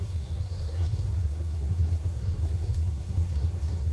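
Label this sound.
starling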